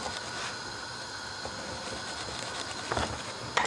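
Steady hiss with a faint whine running underneath. A small knife knocks twice on a wooden chopping board near the end while the centre of a slice of toast bread is cut out.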